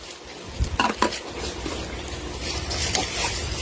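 Handling noise from a plastic insulated cup: a couple of light knocks about a second in, then soft rustling and scraping.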